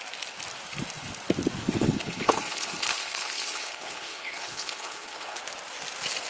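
Fish fillets and baby corn sizzling in a steel frying pan over a wood fire, a steady hiss with fine crackling. About one and a half seconds in there is a brief clatter of the spatula and fork against the pan.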